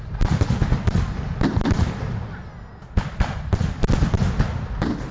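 Aerial firework shells bursting in quick succession: a bang at the start, a rapid run of bangs and cracks for about two seconds, a short lull, then another cluster of bangs from about three seconds in.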